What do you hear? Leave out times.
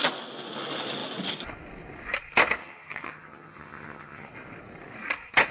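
Skateboard rolling on asphalt with dozens of sharp clacks as the board pops, lands and hits a low wooden pallet grind box, its trucks grinding along the wood.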